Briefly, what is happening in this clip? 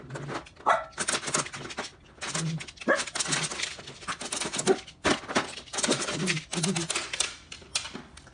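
A dog eating dry kibble from a bowl on a hard floor: rapid crunching and clattering in runs with short pauses.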